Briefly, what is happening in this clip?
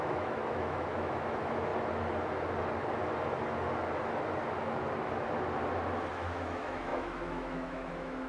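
Mitsubishi traction elevator car travelling down.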